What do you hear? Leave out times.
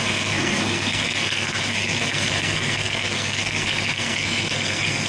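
Battered chillies (mirchi bajji) frying in hot oil.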